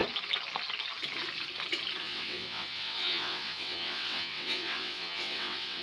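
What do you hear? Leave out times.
Potato and pointed gourd (potol) pieces frying in hot oil in a kadai: a steady crackling sizzle.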